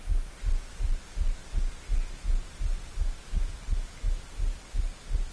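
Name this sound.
fishing reel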